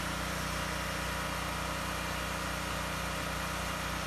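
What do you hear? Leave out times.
Westinghouse WGEN12000DF dual-fuel portable generator running steadily on natural gas, its engine holding an even speed.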